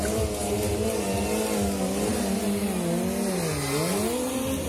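Stunt motorcycle engine held at high revs during a wheelie, the pitch wavering with small throttle changes, then dipping sharply and climbing again about three and a half seconds in.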